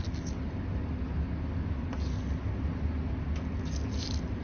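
Steady low hum with a few short, light scratchy clicks at irregular spacing, mostly in the second half: small handling sounds at a watchmaker's bench.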